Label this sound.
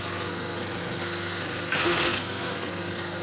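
machine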